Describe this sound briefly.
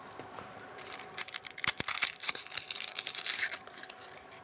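Small serrated kitchen knife cutting vegetables by hand (tomato, green chilli, peeling ginger): irregular small clicks and scrapes of the blade through the vegetables and against a steel plate, over a steady background hum.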